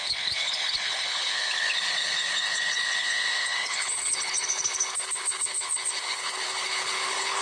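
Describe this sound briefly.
Heavy corded electric drill boring a large spiral auger bit for Azobé hardwood into a wooden plank.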